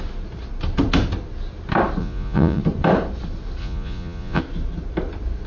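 Handling noise of a plywood boat seat and a spring clamp: about half a dozen separate knocks and scrapes as the seat is shifted in place and the clamp is picked up and clamped onto its edge, the loudest knocks around the middle.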